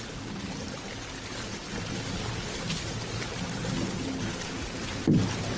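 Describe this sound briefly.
Steady low rumble inside a van.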